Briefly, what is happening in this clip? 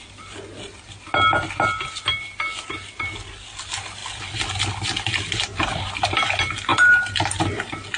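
Silicone whisk beating egg yolks in a glass bowl as warm cream is poured in: rapid light ticking and scraping against the glass.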